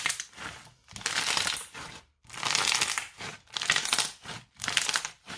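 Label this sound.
slime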